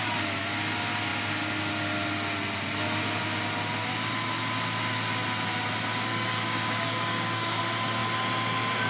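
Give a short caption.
Crawler bulldozer's diesel engine running steadily as it pushes earth.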